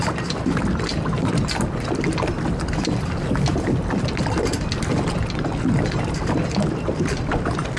La nuit sur le port de ploumanac'h, les bateaux barbotent énergiquement le vent fait siffler les cordages et les mats s'entrechoquent.
A night at the Port, Boats are splashing, wind is whistling, masts are chiming.
Close up.
/Oktava mk012 ORTF & SD mixpre & Zoom h4n